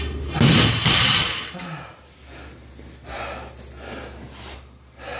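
Loaded barbell with black bumper plates dropped onto rubber floor mats, a loud crash followed by a second as it bounces. Then heavy, panting breaths from the exhausted lifter.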